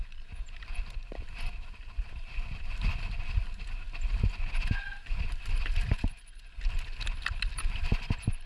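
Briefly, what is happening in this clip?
Mountain bike rattling and clattering down a rocky trail, with frequent sharp knocks of tyres and frame striking stones over a constant low rumble of wind buffeting the microphone.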